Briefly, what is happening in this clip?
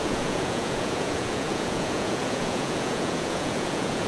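River rapids rushing steadily, white water over rocks.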